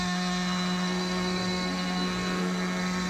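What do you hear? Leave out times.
RC model airplane's motor and propeller running steadily in flight, a low drone with a whine of many overtones. Picked up up close by a keychain camera taped to the airframe.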